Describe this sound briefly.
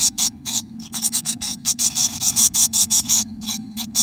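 Scratchy rustling inside a chickadee nest box, high and hissy, cutting in and out many times.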